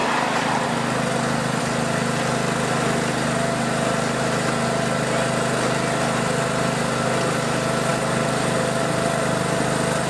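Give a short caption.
Ride-on miniature railway train running along the track: a steady mechanical drone from the train in motion.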